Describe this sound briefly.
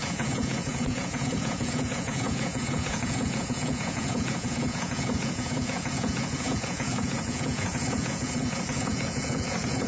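Scale-model reversing steel-mill steam engine running steadily, with an even hiss over a fast, regular beat.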